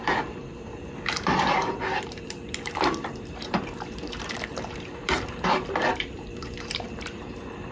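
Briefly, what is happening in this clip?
Kitchen handling sounds: a dozen or so short clinks and knocks of pots, lids and utensils at irregular moments, over a steady faint hum.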